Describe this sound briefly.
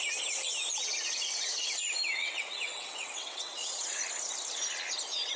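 A faint chorus of several songbirds singing at once, with overlapping chirps, trills and rapid runs of repeated high notes.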